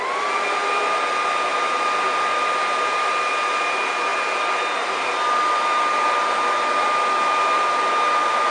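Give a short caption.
Handheld electric blower running into the intake of a homemade turbojet to spin it up for a start.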